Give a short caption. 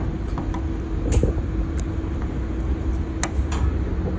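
Pliers working inside the A/C compressor's pulley and coil housing: scattered sharp metal clicks and taps.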